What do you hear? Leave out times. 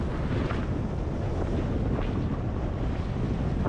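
Wind buffeting the microphone of a camera on a rider speeding down a groomed ski run: a steady low rumble.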